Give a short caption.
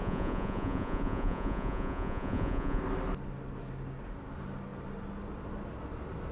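Steady road and engine noise heard from inside a moving vehicle, changing abruptly at two cuts.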